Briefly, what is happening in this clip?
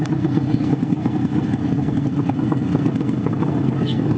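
150 cc sleep-engine drag motorcycle engines running at a steady idle before the launch, with no revving.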